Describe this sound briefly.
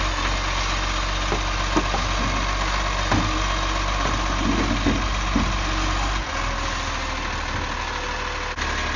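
Side-loading garbage truck with a Bucher GenV 22 body.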